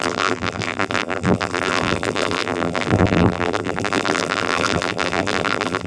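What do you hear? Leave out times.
Mountain bike running down a rocky dirt trail: tyres crunching over gravel, the bike rattling and knocking over bumps, with wind buffeting the microphone.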